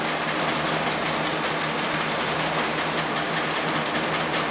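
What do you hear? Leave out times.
Safety-pin wire-cutting machine running, feeding and cutting steel wire with a fast, even mechanical clatter that stays steady throughout.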